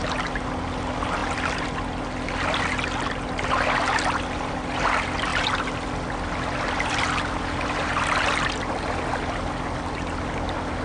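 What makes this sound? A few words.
sea waves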